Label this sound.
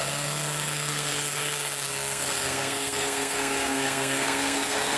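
truck engine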